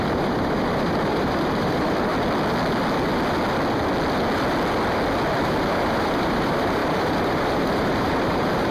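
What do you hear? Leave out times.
Loud, steady wind roar over the microphone of a sport motorcycle at high speed, a Yamaha YZF1000R Thunderace, with its inline-four engine running beneath.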